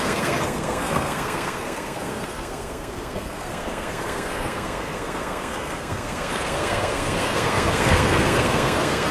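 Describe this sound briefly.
Gentle surf washing up a sandy beach and drawing back.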